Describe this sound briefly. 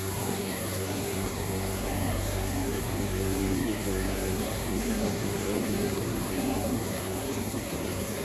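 QD-600SA copper wire granulator (cable recycling machine) running steadily, its motors, crusher and separator making a loud continuous drone with a deep hum.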